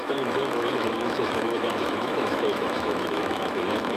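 Steady road and tyre noise inside a car cruising at highway speed, with a faint, muffled talk-radio voice underneath.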